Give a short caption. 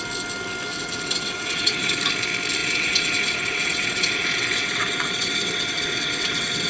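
Small two-phase AC servo motor of a Smiths 203SUM1 aneroid height sensor running and driving its high-reduction gear train.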